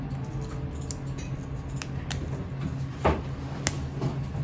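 Small clicks and handling sounds of a smartwatch's ridged band and metal buckle being worked on a wrist. The clicks are scattered, with a louder one about three seconds in.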